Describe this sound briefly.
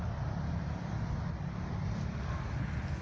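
Motor vehicle running steadily: a constant low engine hum under a wide, even rush of road noise.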